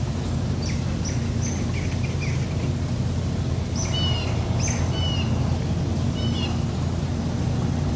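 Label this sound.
bird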